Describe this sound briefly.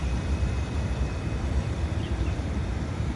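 Radio-controlled model boat running on the water.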